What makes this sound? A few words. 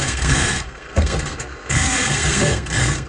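drain snake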